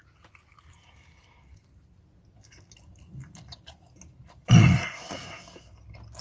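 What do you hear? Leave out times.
A man chewing and biting into a slice of New York style pepperoni pizza, with soft crunching of the crust and faint mouth clicks.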